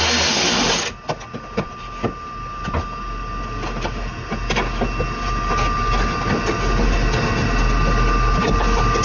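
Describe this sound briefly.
Scattered clicks and light knocks of hands and a small tool pulling a plastic push-in clip and 10 mm bolts from a car's plastic radiator support cover, over a steady low hum.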